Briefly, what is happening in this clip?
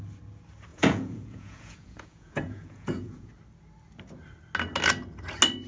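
Sporadic metal clanks and clinks, a few ringing briefly, as a large steel brake rotor and a heavy steel centering cup are fitted together on a brake lathe arbor.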